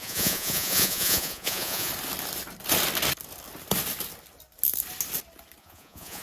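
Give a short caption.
Thin plastic bags crinkling and rustling in irregular bursts as clothes are handled in and out of them.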